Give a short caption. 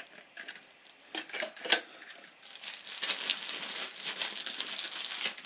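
Hard plastic parts of a new Fluidmaster toilet fill valve clicking and rubbing as they are handled and fitted.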